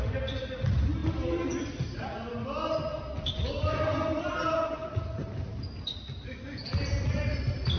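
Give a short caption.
Basketball game in a sports hall: a basketball bouncing on the hard court floor in runs of dribbles, with players' voices calling out, echoing through the large hall.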